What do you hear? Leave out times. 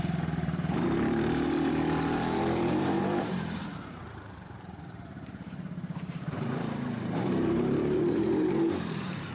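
Yamaha Cygnus X 125 scooter's single-cylinder four-stroke engine through an aftermarket Beams muffler: a few light clicks.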